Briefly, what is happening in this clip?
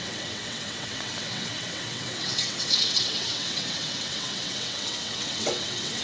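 Batter-coated chicken strips deep-frying in hot oil in a wok: a steady sizzle with crackles, surging louder several times as more pieces are dropped in.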